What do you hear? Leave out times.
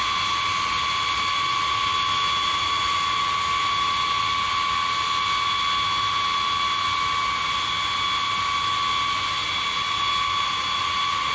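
Boeing B-52 Stratofortress's eight TF33 turbofan engines running steadily, a constant high whine over a rushing noise with no change in pitch or loudness.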